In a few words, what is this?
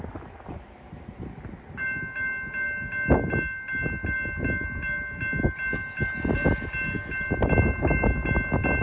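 crossing bell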